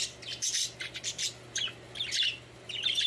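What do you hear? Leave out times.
Pet budgerigars chattering, with quick squawks and chirps in short bursts one after another.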